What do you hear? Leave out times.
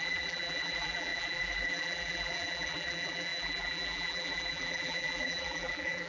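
Jet-fuel-fired boiler burner of a custom steam motorcycle running steadily, a jet-like rushing sound with a steady high tone over it.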